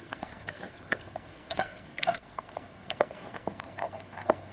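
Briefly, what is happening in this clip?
Weimaraner crunching and chewing a raw meal of chicken and chopped vegetables, with irregular sharp crunches.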